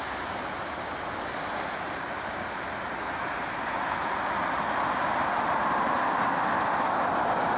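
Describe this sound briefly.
Road traffic.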